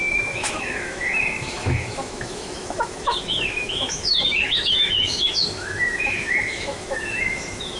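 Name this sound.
spurfowl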